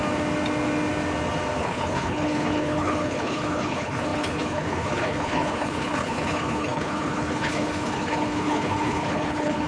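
Steady industrial hum of a steel plant with several held machine tones, one of them fading in and out, as a shunting goods train of open freight wagons rolls slowly past, with a few faint clicks.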